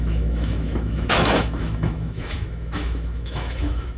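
Footsteps on a concrete basement floor, with one louder scuff a little under one and a half seconds in, over a steady low hum.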